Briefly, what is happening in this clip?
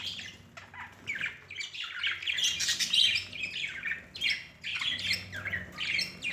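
Several budgerigars chirping and squawking in quick, overlapping calls.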